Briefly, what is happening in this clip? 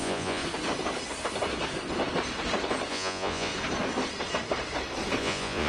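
Freight train of Koki container wagons rolling past, wheels clattering over the rail joints in a steady run of clicks.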